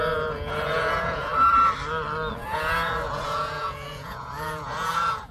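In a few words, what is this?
goose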